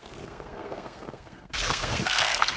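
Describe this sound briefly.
A fishing net being hauled up through a hole in lake ice.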